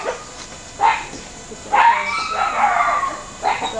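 A dog barking a few times, about a second apart, with one longer bark in the middle.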